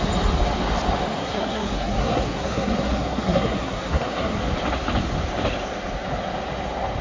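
Class 197 diesel multiple unit running away along the line, its engine and wheel rumble fading steadily as it recedes.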